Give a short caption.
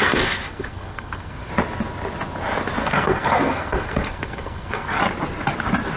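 A Yeti microphone's cardboard packaging is handled and opened by hand, giving irregular taps, clicks and scrapes.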